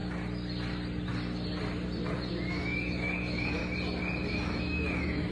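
Horse cantering on soft arena sand, its hoofbeats faint soft thuds over a steady hum. About halfway through, a run of about six short, high, repeated chirps lasts about three seconds.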